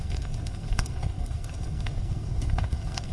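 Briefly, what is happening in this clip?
Wood fire burning in a fireplace: a steady low rumble of flames with irregular sharp crackles and pops, a few of them standing out louder than the rest.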